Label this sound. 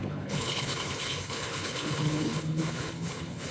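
electric ratchet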